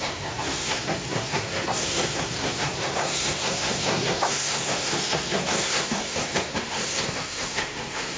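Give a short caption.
Bulleid 'Battle of Britain' class three-cylinder steam locomotive 34072 "257 Squadron" approaching under steam.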